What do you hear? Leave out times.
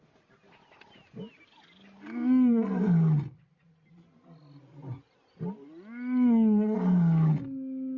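Two male lions roaring together in a bout: a few long roars build up.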